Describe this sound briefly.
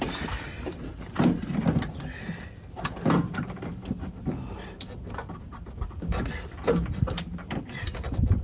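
Irregular metal knocks, clunks and scrapes of a car's power brake booster being worked into place against the firewall by hand, with a few sharper knocks scattered through.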